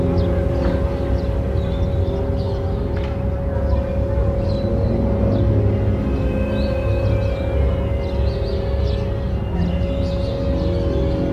Teslaradio, World Listening Day, Málaga, Andalucia, España - Locus Sonus #WLD2013
Locus Sonus WLD2013 es un pieza de 42 minutos que se realizó en directo los pasados dias 17 y 18 de Julio de 2013 con motivo de la semana de la escucha, transmisiones enmarcadas dentro del World Listening Day.
Utilicé los recursos sonoros del nodo Locus Sonus Malaga Invisible, el cual coordino y recursos de otros nodos de este proyecto asi como de Radio Aporee, mezclándolos en tiempo real con otras fuentes libres que se producian en esos instantes en la red.
+ info en: